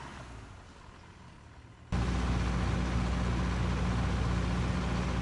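A vehicle's engine and driving noise: a moderate engine hum that fades slightly. About two seconds in it gives way abruptly to a much louder, steady engine drone with a rushing hiss, which cuts off sharply near the end.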